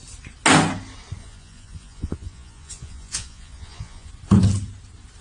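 Plastic toiletry bottles knocked over by a cat's paw on a tiled bathroom ledge: two hollow thunks about four seconds apart, with faint taps and clicks between.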